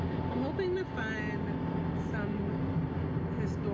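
Steady road and engine rumble inside a moving car's cabin at highway speed, with short snatches of a woman's voice.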